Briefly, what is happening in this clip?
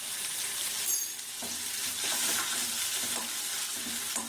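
Hot oil tempering of mustard seeds, sesame seeds, curry leaves and green chillies sizzling in a small pan with the heat turned off, a steady hiss.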